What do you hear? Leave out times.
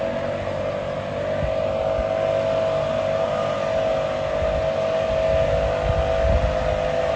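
A steady mechanical whine of two close tones that waver slightly, with wind gusts buffeting the microphone.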